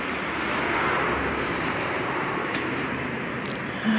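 Steady outdoor background rush that swells slightly about a second in and then eases off.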